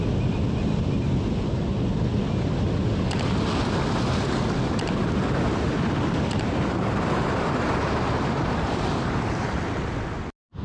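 Ocean surf washing on a beach, with wind rumbling on the microphone. The wash swells about three seconds in, three faint clicks come a second or so apart, and the sound cuts out for a moment near the end.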